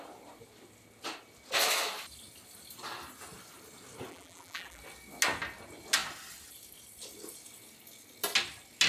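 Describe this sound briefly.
Metal baking sheets clattering as they are handled and slid into a commercial deck oven: a run of irregular sharp knocks and clanks.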